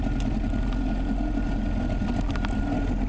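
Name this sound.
boat motor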